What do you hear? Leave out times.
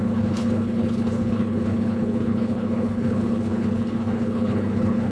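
A steady low electrical hum, with a few faint light clicks of a metal spoon against a ceramic bowl as grated Parmesan is spooned out and sprinkled.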